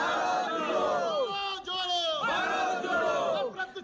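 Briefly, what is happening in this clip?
A group of men chanting slogans in unison, fists raised.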